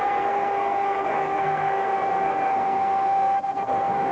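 H class tram running along the track: a steady rumble with a steady whine that sags slightly in pitch. The sound briefly drops out a few times near the end.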